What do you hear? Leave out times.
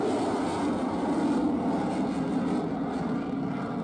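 F/A-18 fighter jet's twin engines roaring in afterburner during a takeoff climb.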